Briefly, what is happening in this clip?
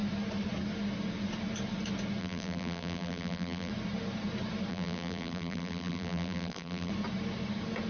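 Steady hum of computer server fans. A few sharp clicks of small plastic parts and a screwdriver on a wooden workbench.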